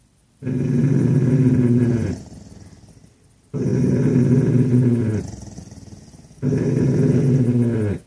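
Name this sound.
dog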